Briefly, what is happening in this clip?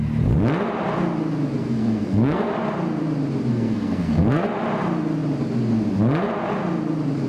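Audi A7 with a Fi Exhaust valved cat-back system and quad tips, revved repeatedly while standing still.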